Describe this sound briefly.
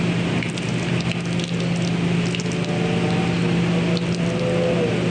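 A dog lapping water squirted from a bottle, with water spattering and dripping onto concrete as scattered small ticks and splashes. A steady mechanical hum and hiss runs underneath.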